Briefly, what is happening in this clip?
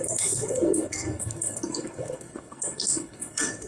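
Shakarpara dough pieces deep-frying in hot ghee in a metal kadai, the ghee sizzling and crackling steadily. A few sharp clicks and scrapes come from a slotted spoon against the pan as the pieces are turned over.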